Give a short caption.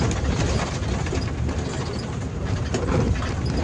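Bus engine and road noise heard from the driver's cab while driving, a steady low drone.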